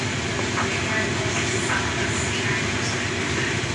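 A steady low background rumble, with faint soft knocks of banana slices being dropped into a blender cup.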